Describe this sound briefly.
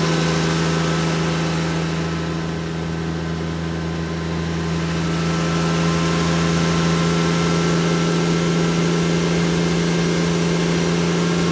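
Diesel engine of a Saurer SPzA1San tracked armoured vehicle running under way.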